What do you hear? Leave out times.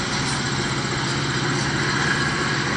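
Diesel locomotive of a Metra commuter train idling at the platform: a steady, even engine hum with a constant low tone.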